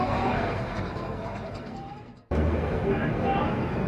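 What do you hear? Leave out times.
Many overlapping shouting voices of rugby players and onlookers around a maul and scrum, with no single voice standing out.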